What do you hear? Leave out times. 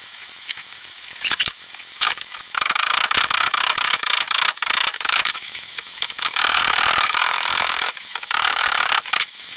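Small hammer tapping thin sheet steel, shaping a segment for a fabricated exhaust collector: several runs of quick, light strikes with short pauses between them.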